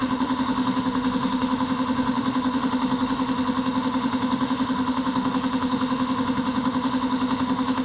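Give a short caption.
A steady machine drone from the paint booth's equipment runs throughout.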